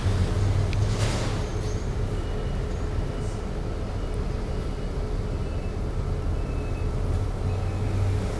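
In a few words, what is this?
bus engine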